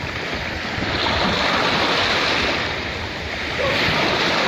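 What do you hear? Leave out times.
Small waves breaking and washing up a sandy beach.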